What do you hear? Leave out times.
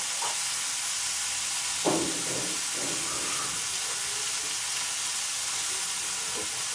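Marinated chicken steaks sizzling on a hot cast-iron grill pan.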